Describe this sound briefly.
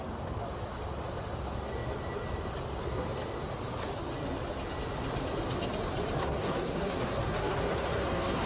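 A miniature 12¼-inch gauge steam locomotive hauling passenger carriages approaches along the track, its running growing steadily louder as it draws near.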